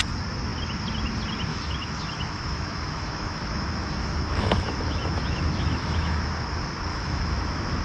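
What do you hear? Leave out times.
A steady, high-pitched drone of insects such as crickets.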